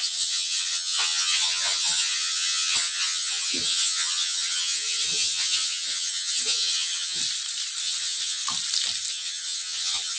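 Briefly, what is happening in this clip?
Food frying in an oiled pan, sizzling steadily, with scattered light clicks of stirring.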